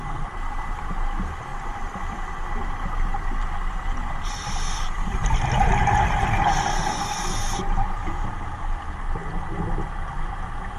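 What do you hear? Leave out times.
Scuba diver breathing through a regulator underwater.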